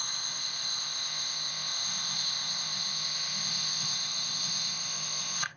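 AC magnetic contactor buzzing loudly while energised, a steady electrical hum with a harsh edge, which cuts off abruptly near the end.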